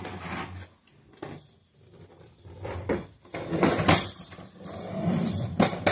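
Plastic wheels of a baby's push walker rolling and knocking over a hardwood floor, with a quiet lull from about a half to two and a half seconds in before the rolling picks up again.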